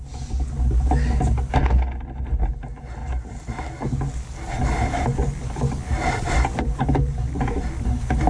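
Heavy rumble of wind and handling noise on a swinging, hand-carried camera as its carrier walks, with irregular footsteps and rustling through grass and dry leaves.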